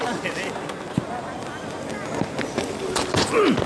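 Open-air sound from a cricket ground during a live broadcast: scattered sharp knocks or claps, the loudest near the end, with short calls from the players.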